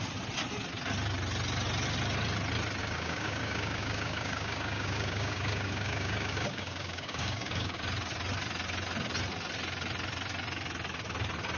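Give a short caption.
Mahindra Yuvo 575 tractor's four-cylinder diesel engine running steadily under load while hauling a trolley of soil along a dirt track.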